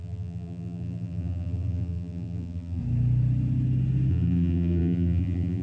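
A TCL 30V 5G phone's startup sound playing through its speaker as it reboots: a low droning chime that swells, adds a higher note about three seconds in, and stops about five seconds in.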